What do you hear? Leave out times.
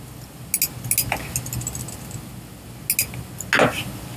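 Scattered sharp clicks of a computer mouse, some in quick pairs.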